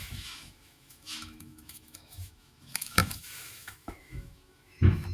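A cat clawing and batting at a sisal-rope scratching post: scratchy rustling with scattered knocks and taps, the loudest thump about four and a half seconds in.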